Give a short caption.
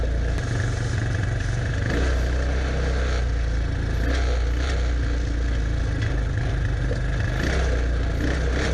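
A Chinese 150 cc ATV engine running under load as it tows a trailer full of logs over a rough track, rising and falling with the throttle. Knocks and rattles come from the towed trailer over the bumps.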